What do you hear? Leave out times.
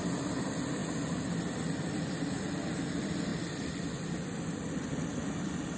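Pilatus PC-12 NGX single turboprop (Pratt & Whitney PT6 turbine) taxiing at low power: a steady turbine whine over the propeller's drone.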